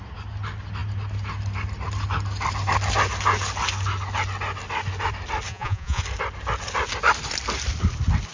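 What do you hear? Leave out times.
A dog panting rapidly and steadily close to the microphone, with a low rumble underneath.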